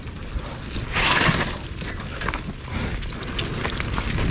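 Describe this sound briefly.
Mountain bike descending a dirt trail strewn with dry leaves: wind buffeting the microphone over tyre noise on dirt and leaves.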